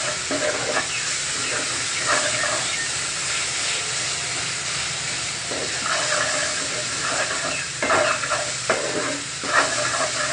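Onion and tomato masala sizzling in a nonstick frying pan while a spatula stirs and scrapes it: a steady hiss with irregular scraping strokes.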